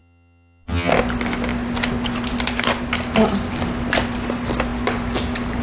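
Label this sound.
crab shell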